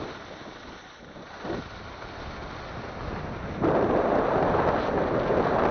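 Skis scraping and hissing over crisp, crunchy snow, with wind rumbling on the action camera's microphone; the scrape grows much louder about three and a half seconds in.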